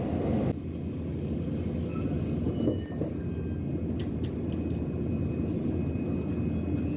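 Tokyo Metro subway train rumbling as it pulls into the station and comes to a stop about half a second in, then a steady low hum while it stands at the platform, with a few sharp clicks near the middle.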